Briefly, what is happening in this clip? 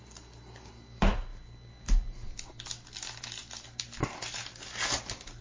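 A 2023 Panini Optic Football trading-card pack wrapper being torn open and crinkled.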